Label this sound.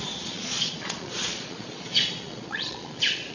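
animal call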